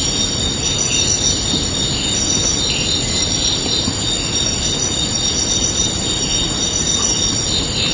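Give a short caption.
Steady night-time insect chorus: several high-pitched trilling calls overlap without pause.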